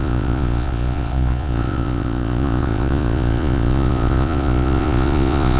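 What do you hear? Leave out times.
Yamaha Serow 250's air-cooled single-cylinder engine pulling the bike along a road. The engine note falls and rises again several times as the throttle and gears change.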